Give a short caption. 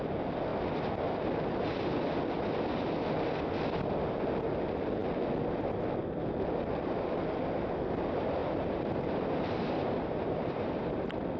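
Snowmobile engine running under way, mostly buried under heavy wind rushing over the microphone.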